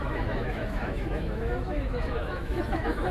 四四南村, Xìnyì Rd, Xinyi District, Taipei City - Creative Market
Xinyi District, Taipei City, Taiwan